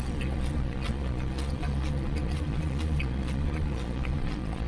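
Steady low hum of a car's idling engine heard inside the cabin, with faint small clicks of chewing.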